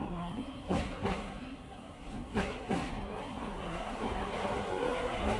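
Hong Kong double-decker electric tram running along its street track, heard from on board: a steady low rumble with a few sharp clacks of the wheels over rail joints.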